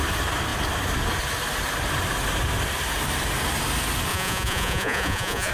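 Steady low outdoor rumble, with a few short voice sounds and clicks near the end.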